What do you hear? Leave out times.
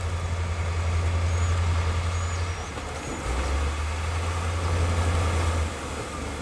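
Crawler bulldozer's diesel engine running under load as it pushes soil, its pitch stepping up and down as the load changes.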